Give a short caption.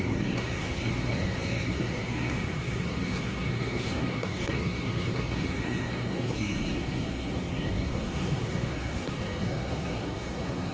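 Steady outdoor background: an even low hum under several thin, steady high tones.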